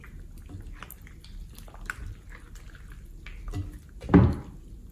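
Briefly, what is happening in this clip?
Hands squishing, squeezing and stretching thick, stringy slime in a glass bowl: irregular wet, sticky clicks and pops.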